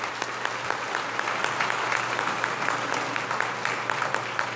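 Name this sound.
applause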